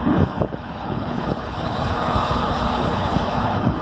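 Steady outdoor rumble with a faint continuous hum, broken by irregular low thumps of wind buffeting the microphone, strongest in the first second.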